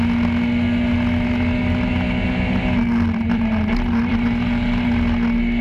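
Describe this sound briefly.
Peugeot 208 R2 rally car's four-cylinder engine heard from inside the cabin, driven hard at high revs. The pitch climbs and drops sharply at each upshift, several times, and is held high for long stretches.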